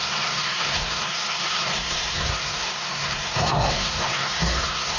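Vegetables sizzling steadily as they fry in hot avocado oil in a pot, with a few soft knocks, the loudest about two-thirds of the way through.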